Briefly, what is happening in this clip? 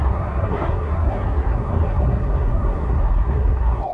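DD51-hauled freight train rolling past: a steady, heavy rumble with the wagons' wheels clicking over the rail joints.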